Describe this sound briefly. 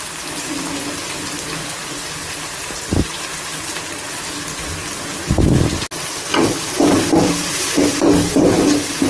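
Chopped onion, tomato and green chillies sizzling in oil in a hammered aluminium kadai while a metal spatula scrapes and knocks against the pan as they are stirred: the tomato is being sautéed until soft.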